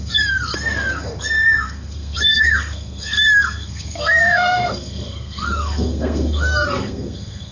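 Persian kitten mewing loudly and repeatedly: short, high cries that rise and fall, about one a second, with one lower, longer call about halfway through. The cries thin out over the last couple of seconds.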